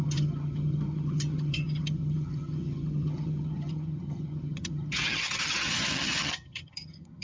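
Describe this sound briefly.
Cordless impact driver running a socket in several short bursts.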